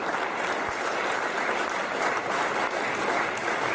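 Audience applauding steadily in a lecture hall at the end of a talk.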